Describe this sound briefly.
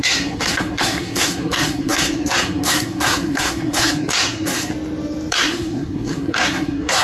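Kitchen knife chopping onions on a plastic cutting board.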